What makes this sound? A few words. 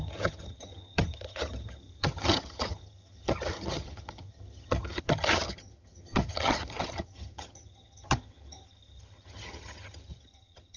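machete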